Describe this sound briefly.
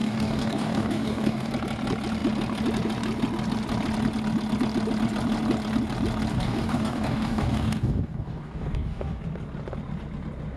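Small outboard motor running with its lower unit in a plastic bin of water, the propeller churning and splashing the water: a test run out of the water.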